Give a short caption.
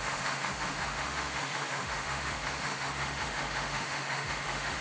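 A steady, unchanging engine idle with a fast, even low rumble.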